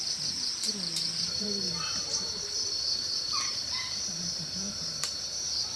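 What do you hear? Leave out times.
Insects chirring in a high, loud chorus.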